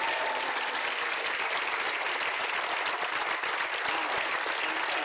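Large audience applauding: loud, steady, dense clapping from a full hall.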